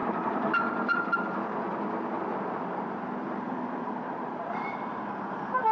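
Vintage fire engine driving past on a wet street, a steady rumble of engine and tyres. Three short high toots come about half a second in, and two louder pitched notes sound near the end.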